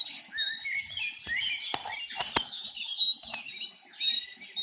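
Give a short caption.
Many birds chirping and twittering together in a dense, busy chorus, with one high note repeated over and over.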